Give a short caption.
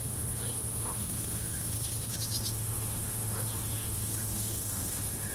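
Insects chirring in a field.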